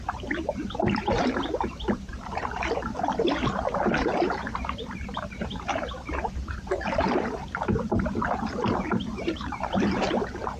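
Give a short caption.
Double-bladed kayak paddle stroking through calm water: faint, irregular swishes, small splashes and drips as the blades dip in and lift out.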